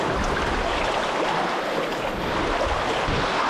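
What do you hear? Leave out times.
Muddy, fast-flowing river water rushing and splashing close to the microphone as a person wades through it.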